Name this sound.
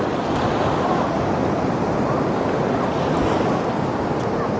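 surf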